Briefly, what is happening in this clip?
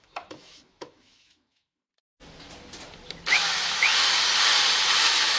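A few light clicks and taps of a screwdriver handled on wood.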